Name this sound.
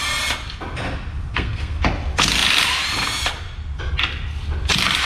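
power tool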